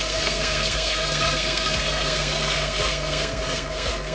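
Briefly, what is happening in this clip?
Krups i Prep & Cook cooking machine running at speed 8, its whisk attachment stirring hot melted butter while milk is poured in through the lid opening.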